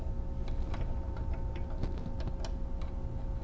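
Light, irregular metallic clicks and ticks of tools and small parts being handled while a Brother KE-430C bar-tacking sewing machine is taken apart, about ten over four seconds, over a steady hum.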